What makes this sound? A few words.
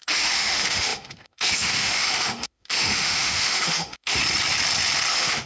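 impact wrench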